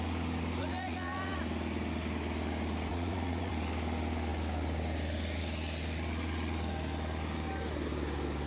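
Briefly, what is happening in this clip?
Sonalika DI 750 tractor's diesel engine running steadily under heavy load as it drags a disc harrow through soil, a constant low labouring drone; the thick black exhaust smoke marks it working flat out.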